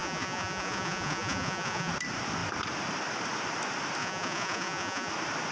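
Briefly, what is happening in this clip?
Runs of rapid metal-on-metal hammer taps on the steel hub of a Linde R16 reach truck's load wheel as the wheel is worked loose for replacement, over a steady background hiss.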